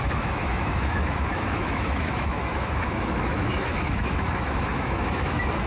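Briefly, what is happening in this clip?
Freight train of tank cars rolling slowly past, a steady rumble of wheels on the rails.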